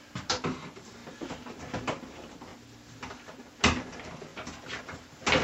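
Corrugated plastic shop-vac hose being handled and wrapped around the top of the vacuum: faint rustling and light knocks, the loudest about three and a half seconds in and again just before the end.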